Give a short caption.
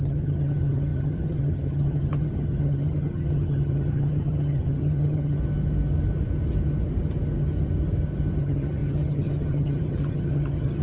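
Cabin noise of a Boeing 737-700 moving along the runway during landing.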